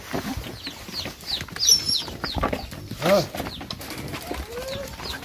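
Farmyard birds calling: a stream of quick, high, falling chirps, with a louder short call about three seconds in.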